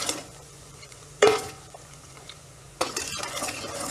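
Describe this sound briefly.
Steel spoon stirring melted jaggery syrup in a metal pot, scraping around the pot in two spells.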